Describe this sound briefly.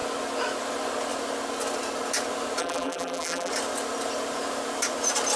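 Small scattered clicks and rubbing from hands and tools working a copper gas line and brass fittings.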